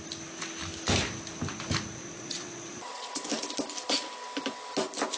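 Crabs being cut in half with a kitchen knife on a chopping board: a few separate knocks, then quick irregular clicking and tapping of blade and shell on the board.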